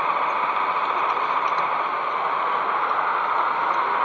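Steady running noise of an O gauge model train carrying the camera along the track, its wheels and motor making an even whir with faint small ticks, over the murmur of an exhibition hall.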